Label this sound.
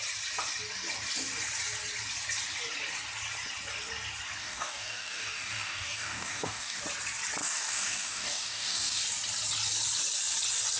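frying fish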